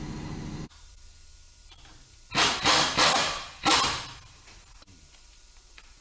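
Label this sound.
spray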